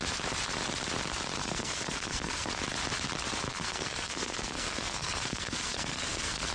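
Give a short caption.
Heavy rain falling on trees, grass and wet paved footpaths: a steady, dense hiss with many separate drop hits.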